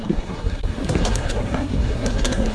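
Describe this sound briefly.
Mountain bike ridden over rough, grassy singletrack: loud wind rushing over the microphone with tyre rumble and the bike rattling over bumps.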